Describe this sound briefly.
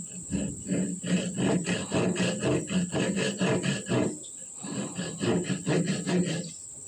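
Small narrow-bladed hand saw cutting into a wooden board in quick back-and-forth strokes.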